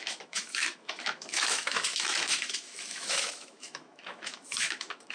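A hand scoop digging into a plastic bag of houseplant potting soil and tipping soil into an empty plastic pot: a string of irregular crunching, rustling scrapes, with the bag crinkling.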